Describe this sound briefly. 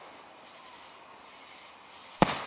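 Aerial fireworks shells bursting.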